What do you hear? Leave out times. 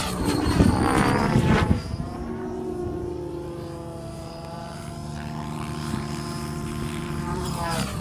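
Compass 7HV electric RC helicopter in flight.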